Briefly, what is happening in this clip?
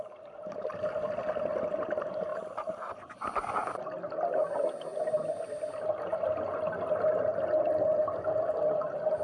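Scuba breathing recorded underwater.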